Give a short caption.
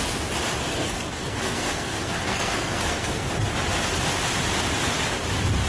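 Storm-force wind and heavy rain beating on a sailboat's clear vinyl cockpit enclosure.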